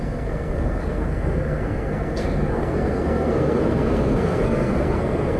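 Steady low rumble of wind and road noise while riding a bicycle, swelling a little in the middle, with one faint click.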